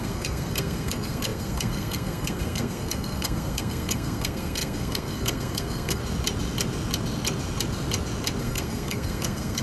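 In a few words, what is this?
clock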